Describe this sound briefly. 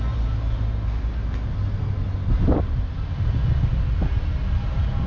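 Road traffic on a busy suburban street.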